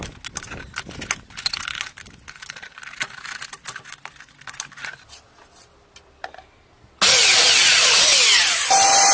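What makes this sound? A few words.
electric drill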